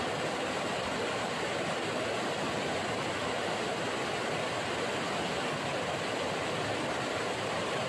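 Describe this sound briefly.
Waterfall pouring over a rock face into a pool: a steady, unbroken rush of falling water.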